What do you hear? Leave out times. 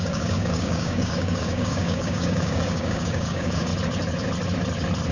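1970 Plymouth 'Cuda pro street car's V8 engine idling steadily.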